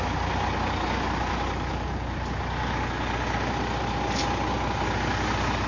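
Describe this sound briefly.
Detroit Diesel Series 60 straight-six of a 2001 MCI D4000 coach running under way, heard from the rear of the cabin as a steady deep rumble.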